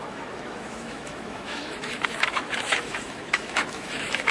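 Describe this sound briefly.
Classroom background.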